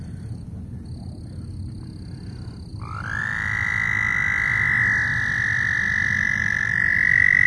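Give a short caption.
Frogs calling in long, steady, high-pitched calls that overlap one another.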